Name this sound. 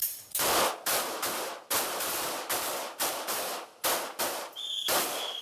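pistol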